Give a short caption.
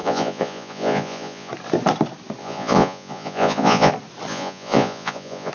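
Handling noise from a boxed doll being gripped and shifted: rustling and crinkling of the clear plastic window and cardboard, with irregular knocks.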